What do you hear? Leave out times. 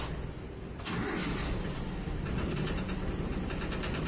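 Toyota Kijang carburetted engine cranked on the starter.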